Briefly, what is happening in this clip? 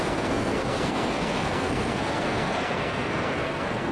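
Wind rushing over the microphone of an action camera on the nose of an unpowered Breta Models Starlite slope-soaring glider in flight. The rush swells and eases with the glider's airspeed, dipping briefly a few times.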